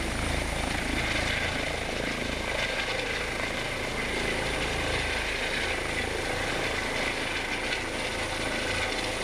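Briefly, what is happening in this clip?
Airbus EC135 (H135) rescue helicopter lifting off and climbing away: steady turbine and rotor noise.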